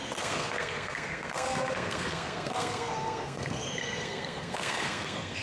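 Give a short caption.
Badminton rally.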